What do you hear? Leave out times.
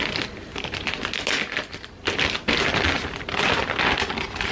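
Clear plastic protective wrap crinkling as it is handled around a handbag. It comes in irregular crackles.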